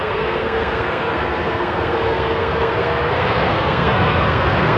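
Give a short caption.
Boeing 747-8 freighter's four GEnx turbofan jet engines running as the jet turns onto the runway and moves away.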